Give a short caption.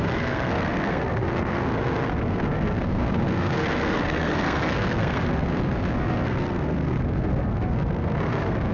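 Wind rushing loudly over the onboard camera of an RC sailplane in gliding flight.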